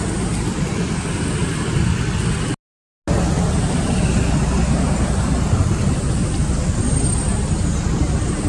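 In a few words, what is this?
traffic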